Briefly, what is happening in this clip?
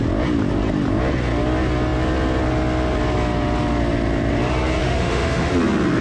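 Motocross bike engines racing flat out, heard from on board one bike in the pack: its engine note rises and falls again and again with the throttle and gear changes, over the steady drone of the other bikes.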